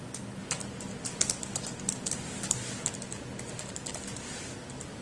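Typing on a computer keyboard: irregular key clicks, densest in the first three seconds and thinning out about four seconds in.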